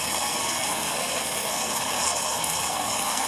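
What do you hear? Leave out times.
Cecotec Power Matic-ccino 7000 bean-to-cup coffee machine frothing milk for a cappuccino: the milk system runs with a steady loud hissing, whirring noise as foamed milk pours into the glass.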